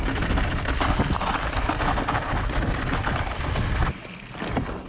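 Wind buffeting the microphone: a loud rushing noise with a deep rumble that drops off suddenly about three and a half seconds in, followed by a sharp click.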